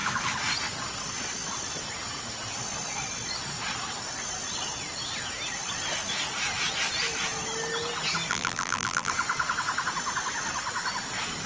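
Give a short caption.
Birds chirping over a steady, high insect-like buzz.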